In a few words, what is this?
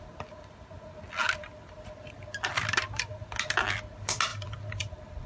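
rubber band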